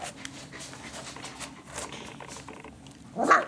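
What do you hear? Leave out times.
24-day-old German Shepherd puppies vocalising: soft low grunts early on.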